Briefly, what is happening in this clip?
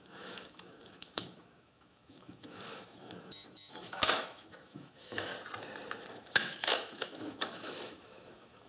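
Clear Scotch tape being pulled off the roll, torn and pressed onto the corners of a wooden block: scattered small clicks, crinkles and rubbing.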